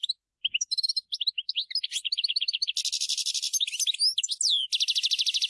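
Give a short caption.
European goldfinch singing: long phrases of fast trills, twitters and buzzy rattling notes, with several short pauses between phrases.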